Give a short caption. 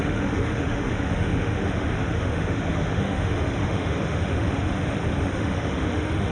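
Paddy-to-rice milling machine running steadily: a loud, even mechanical noise with a low hum underneath.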